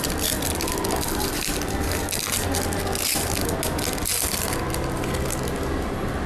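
A trading card pack wrapper being torn open and crinkled: a run of short crackling rustles, loudest about three and four seconds in.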